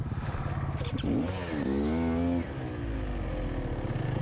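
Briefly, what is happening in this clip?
Dirt bike engines running.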